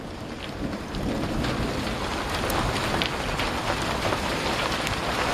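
Sleet mixed with rain falling steadily: a dense hiss with many small ticks of pellets striking, growing louder about a second in.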